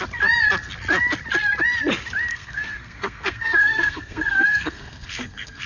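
White domestic ducks calling and feeding: repeated short calls that stop about four and a half seconds in, over many quick clicks from bills pecking at food.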